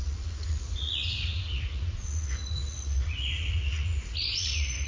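Songbirds singing in the woods around the pond: several short chirping phrases, about one, three and four and a half seconds in, over a steady low rumble.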